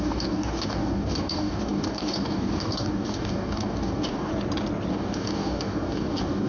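Light, irregular metallic clicks and ticks as a socket and lug nuts are turned by hand on a tractor wheel spacer's studs, over a steady low hum.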